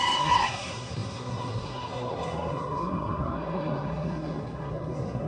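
Radio-controlled Pro Boat Sonicwake V2 deep-V boat's brushless motor whining steadily at speed. Less than a second in, the whine falls in pitch and drops away as the throttle eases. A softer, lower whine then carries on, with small shifts in pitch.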